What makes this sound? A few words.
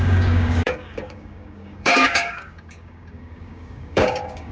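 hammer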